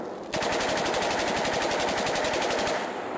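Norinco MAK-90 AK-pattern rifle in 7.62×39 firing a long rapid string of shots. The string starts about half a second in, runs for about two and a half seconds, and its echo dies away near the end.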